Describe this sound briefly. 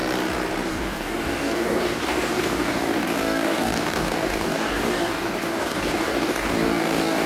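Motorcycle engines running hard as the bikes circle the vertical wooden wall of a well-of-death arena.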